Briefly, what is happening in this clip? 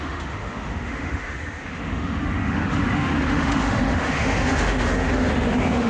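Road traffic: a truck passes close by.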